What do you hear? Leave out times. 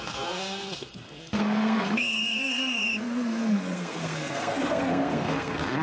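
World Rally Cars with 1.6-litre turbocharged four-cylinder engines passing one after another, engines revving hard and falling back through gear changes. A high whine rides over some of the passes.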